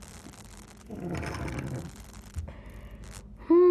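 A small toy engine pushed by hand scrapes across a wooden floor, a rough rustle lasting about a second and a half that starts about a second in. A child's voice begins just before the end.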